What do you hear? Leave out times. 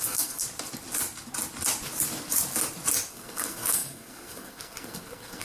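Guinea pigs gnawing and chewing raw pumpkin flesh: irregular clusters of crisp crunching bites and clicks, with a few quieter stretches between the clusters.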